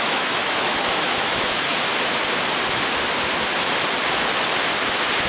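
Heavy typhoon rain pouring down in a steady hiss.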